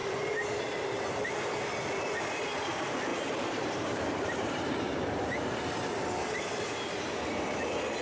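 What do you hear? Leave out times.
Double-stack intermodal freight train's well cars rolling past close by: a loud, steady rumble and clatter of steel wheels on the rails, with faint high wheel squeal.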